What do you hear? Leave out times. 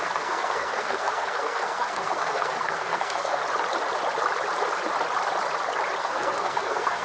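A waterfall on a creek.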